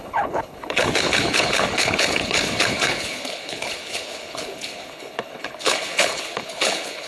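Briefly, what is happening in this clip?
Airsoft gunfire.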